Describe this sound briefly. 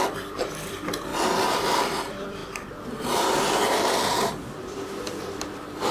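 A giant pencil sharpener's steel blade shaves a thick wooden column, rasping and scraping as a long curled shaving peels off.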